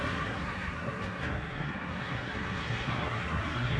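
Mahindra Bolero's diesel engine running and road noise heard from inside the cabin while driving, with a steady low hum that is strongest near the start and again near the end.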